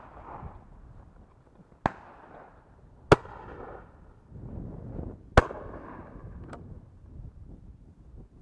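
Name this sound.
shotgun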